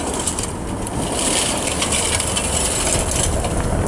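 Tyres of a Ford F-150 Lightning electric pickup prototype crunching over loose gravel and dirt at speed, with scattered ticks of flung stones and a low rumble, growing louder as it goes.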